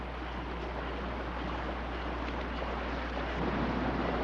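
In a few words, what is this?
stream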